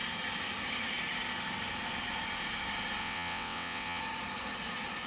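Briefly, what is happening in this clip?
Large bandsaw running and cutting along a wooden board: a steady, even machine noise with no breaks.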